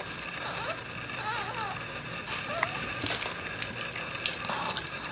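Newborn Morkie puppies giving thin, high squeaks: several short wavering chirps, with a few higher whistly squeals in the middle, over soft rustling and small clicks on the blanket.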